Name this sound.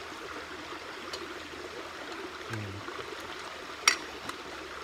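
spoon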